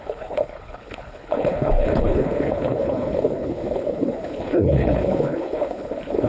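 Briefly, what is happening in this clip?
Pool water heard from underwater.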